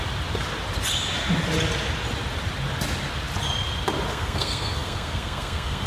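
Footsteps and brief sneaker squeaks on a sports-hall floor, with a few light taps, all faint.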